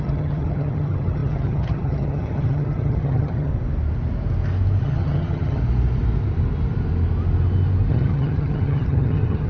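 Steady low outdoor rumble, a little louder in the second half, with a couple of faint clicks and faint short chirps near the end.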